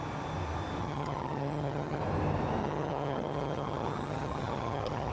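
Steady machine running: a low hum with a hiss and a faint, slowly wavering whine, and one small click about four and a half seconds in.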